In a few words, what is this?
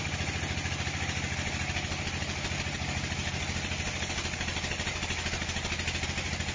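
sawmill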